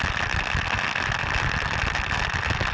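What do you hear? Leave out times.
Motorcycle being ridden at a steady pace, its engine running evenly under a constant rumble of wind on the microphone.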